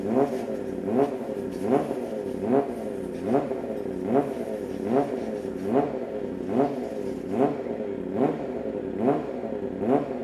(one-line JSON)
{"title": "Silverstone Circuit, Towcester, UK - day of champions 2013 ... pit lane walkabout ...", "date": "2013-08-29 12:03:00", "description": "day of champions ... silverstone ... rode lavaliers clipped to hat to ls 11 ...", "latitude": "52.08", "longitude": "-1.02", "altitude": "156", "timezone": "Europe/London"}